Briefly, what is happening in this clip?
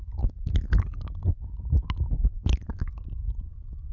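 Wet mouth sounds made with the lips right on a Tascam DR-40X recorder's microphones: a dense run of sharp lip smacks, tongue clicks and licking over a low rumble.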